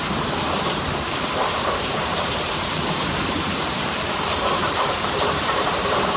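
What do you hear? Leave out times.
Rain falling steadily in a thunderstorm: an even, unbroken hiss with no strong claps of thunder.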